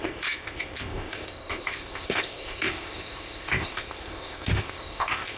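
Irregular light metallic clicks and taps from hand tools and steel seat-slider rails being handled and fitted onto a car seat swivel base, with a faint steady high whine underneath.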